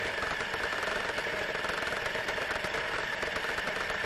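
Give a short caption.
Radio-controlled truck's motor running steadily throughout.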